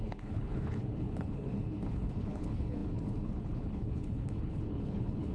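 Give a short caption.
Cabin noise of a Boeing 777-300ER rolling out on the runway after landing, heard beside its GE90 engine.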